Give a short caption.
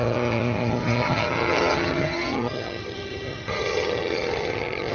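Radio-controlled model airplane's engine running at high revs with a steady buzzing tone.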